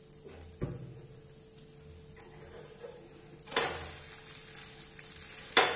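A metal spatula flips a sweet dosa (pancake) on a hot oiled non-stick tawa, and it sizzles as the uncooked side lands on the pan. The spatula then clacks and scrapes against the pan as it presses the dosa down. The loudest sound is a sharp clack about five and a half seconds in, and a low thump comes about half a second in.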